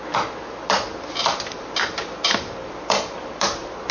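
Fingertips poking into soft homemade slime, each press giving a sharp pop, about one every half second, seven in all.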